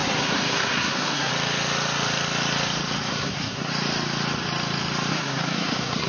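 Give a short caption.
Honda GXV160 single-cylinder 160cc four-stroke engine of a Max Truck power barrow running steadily.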